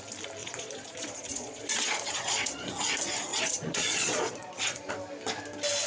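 Metal spatula scraping and clinking against a kadhai as a thick masala and yogurt mixture is stirred constantly so the yogurt does not split before it boils. The stirring strokes begin about two seconds in, as a run of sharp clicks and scrapes.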